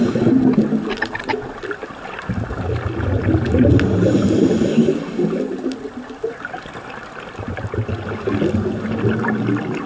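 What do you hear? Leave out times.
Scuba diver breathing through a regulator underwater.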